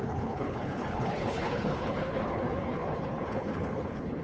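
Diesel locomotive hauling a passenger train as it pulls away from the station platform, its engine running under power over a steady rumble of the train moving. A faint engine tone rises a little about a second in, then holds steady.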